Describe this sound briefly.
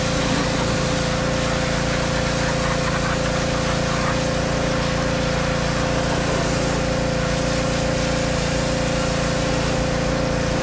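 Pressure washer running steadily, its motor and pump making a constant hum.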